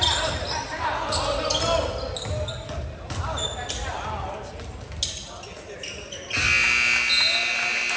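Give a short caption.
Basketball bouncing on a hardwood gym court amid players' and spectators' voices in a large, echoing gym.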